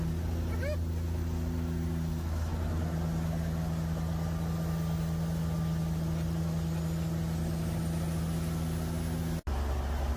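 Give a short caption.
Semi-truck diesel engine heard from inside the cab, a steady low drone with several held tones.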